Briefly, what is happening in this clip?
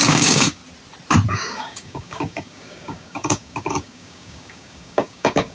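Paintbrush and painting materials being handled.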